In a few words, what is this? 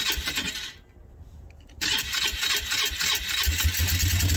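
engine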